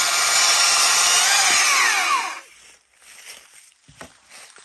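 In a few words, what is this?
chainsaw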